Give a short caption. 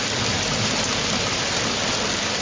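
Heavy rain pouring down on a sailboat as a steady hiss.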